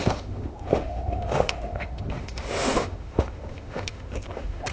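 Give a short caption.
Close-up crunching and chewing of rice and dal mixed with crushed moong dal papad, eaten by hand, with crisp crackles of the papad as it is squeezed and bitten.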